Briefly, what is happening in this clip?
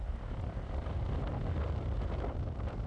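Strong wind buffeting the microphone in gusts, over heavy surf breaking on the shore.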